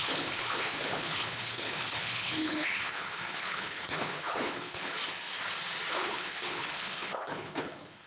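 Cubed potatoes and spice masala, moistened with a little water, sizzling in hot mustard oil in a metal kadai while a metal spatula stirs and scrapes them, with scattered knocks of the spatula against the pan. The sizzle drops off sharply about seven and a half seconds in.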